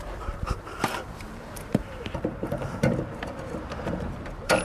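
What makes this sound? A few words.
impact driver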